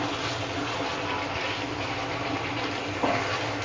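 Thick chicken masala sizzling steadily in a nonstick kadai over high flame while a wooden spatula stirs it: the bhuna stage, frying the masala once the yogurt liquid has cooked off.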